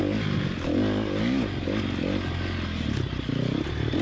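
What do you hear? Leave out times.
Sherco SEF 300 Factory's single-cylinder four-stroke engine running as the enduro bike is ridden off-road, revving up and down as the throttle is worked. Scattered knocks and clatter come from the bike bouncing over rough ground.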